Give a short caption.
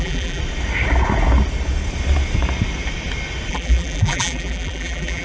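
Underwater sound picked up by the diver's camera.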